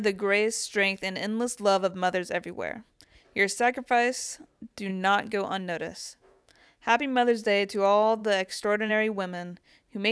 Speech > Solo speech
Formal Mother's Day Tribute – Elegant and Poetic
A formal and poetic Mother's Day voice-over, ideal for elegant tributes, professional projects, or heartfelt presentations. Script: "On this day, we honor the grace, strength, and endless love of mothers everywhere. Your sacrifices do not go unnoticed. Happy Mother’s Day to all the extraordinary women who make the world a better place."
CelebrateMoms, ElegantMessage, MothersDay, Poetic, TributeToMoms, VoiceOver